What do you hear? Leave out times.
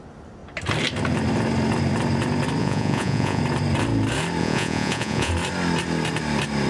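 Two-stroke engines of restored Soviet-era bikes, a Jawa 350 type 634 twin and a Riga-16 moped, running and being revved up and down on a cold day.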